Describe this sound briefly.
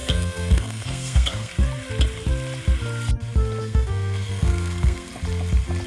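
Pork belly pieces and shallots sizzling and frying in hot oil in a large black wok, stirred with a metal ladle that scrapes and clicks against the pan.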